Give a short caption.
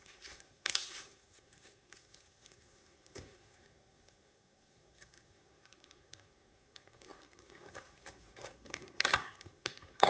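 Glossy slime being stretched and pulled.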